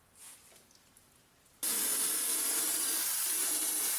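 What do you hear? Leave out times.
Loud, steady hiss of a pressurised spray.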